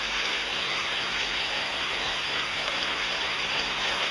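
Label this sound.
rain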